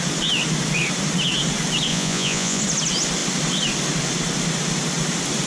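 Small wild birds chirping: a run of short, thin high notes about twice a second, with a brief very high trill about two and a half seconds in, over a steady outdoor hiss.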